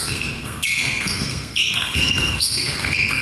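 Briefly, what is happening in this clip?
Table tennis rally.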